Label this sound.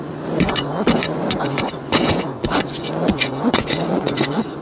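digging blade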